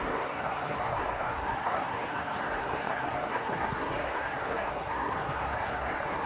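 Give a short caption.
Shallow river water rushing steadily over rocks and small rapids.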